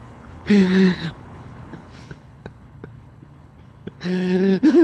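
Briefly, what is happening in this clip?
A man's non-speech vocal sounds.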